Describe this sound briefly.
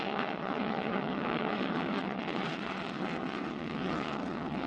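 F-16 fighter jet's engine noise as the jet flies overhead, a loud, steady rush.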